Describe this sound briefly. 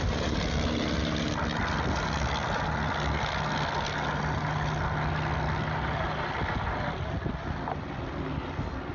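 Propeller engines of several First World War-style biplanes and a triplane flying low past.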